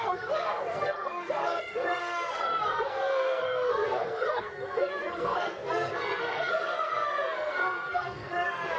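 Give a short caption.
Wrestling crowd of many children and adults shouting and cheering at once, with many high voices overlapping.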